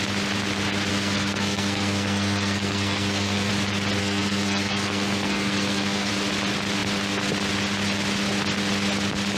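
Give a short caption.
Background noise of an old 1940s film soundtrack: a steady hum under hiss with scattered faint crackles.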